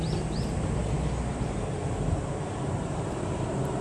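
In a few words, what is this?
traffic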